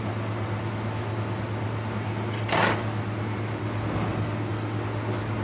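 Steady low machine hum of a restaurant kitchen's equipment, with one brief loud burst of noise about two and a half seconds in.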